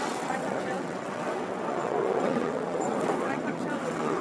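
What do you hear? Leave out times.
Steady outdoor background noise of road traffic, with faint voices at times.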